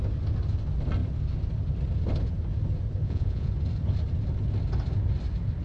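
Narrow-gauge Hunslet saddle-tank steam locomotive running slowly, heard from its footplate: a steady low rumble with a few faint knocks.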